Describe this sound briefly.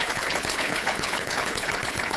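Audience applauding: a room full of clapping that swells.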